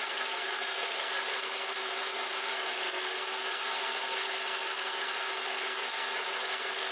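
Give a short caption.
Honda 2.4-litre i-VTEC dual-overhead-cam four-cylinder engine idling steadily.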